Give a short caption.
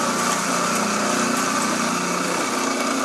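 Homemade bucket mixer running: a 3/4 hp electric motor turns a 5-gallon bucket through a gear reduction unit with a steady hum. Dry sand churns and scrapes against the shovel blade held in the spinning bucket.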